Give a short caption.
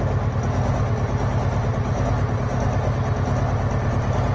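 John Deere pro stock pulling tractor's turbocharged diesel engine idling loudly and steadily.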